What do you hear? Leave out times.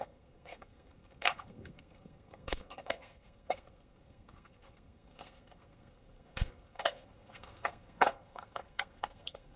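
Sharp knocks and clicks from MDF speaker-box panels being handled and pinned together with a pneumatic brad nailer, coming in scattered clusters.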